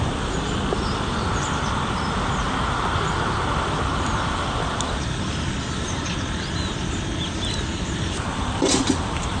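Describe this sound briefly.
Outdoor field ambience.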